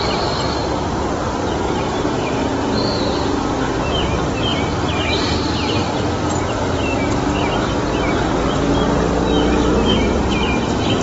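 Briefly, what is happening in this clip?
Small birds chirping in short, scattered calls throughout, over a steady background hum.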